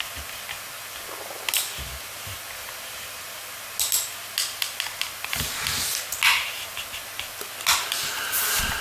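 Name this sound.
mouse clicks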